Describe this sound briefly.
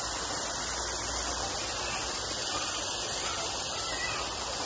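Steady rushing of a waterfall, an even hiss of falling water.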